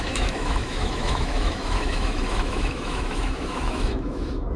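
Large carp spinning reel being cranked steadily, its gears and line roller making a continuous fine mechanical whirr while a fish is being played on the line. The cranking stops about a second before the end.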